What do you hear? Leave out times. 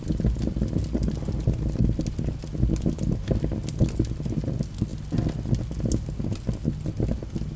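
Wood fire burning in a fireplace: a steady low rumble of flames with frequent, irregular small crackles and pops from the burning logs.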